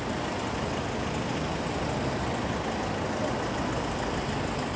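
Road traffic: cars driving slowly past with engines running, a steady low rumble without sharp sounds.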